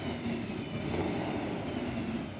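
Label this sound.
car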